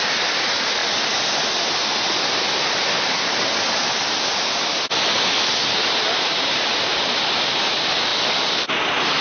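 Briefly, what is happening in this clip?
Waterfall cascades rushing steadily as water pours over rock tiers, broken by three very short dropouts.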